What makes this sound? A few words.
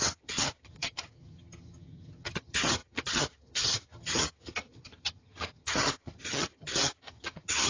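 MIG welder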